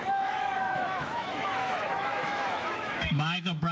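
Stadium crowd noise with indistinct voices and calls. A little over three seconds in, a loud held pitched sound with a wavering top cuts in.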